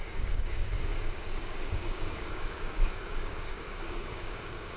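Whitewater rapids rushing steadily, with low buffeting rumble on the helmet-camera microphone as the wearer moves.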